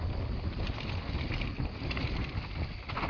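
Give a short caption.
Wind buffeting the microphone of a camera on a mountain bike descending a dirt and rock trail, over constant tyre noise and the frequent rattling and knocking of the bike over rough ground.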